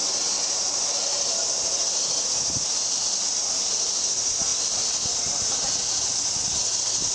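A steady high-pitched hiss that keeps an even level throughout.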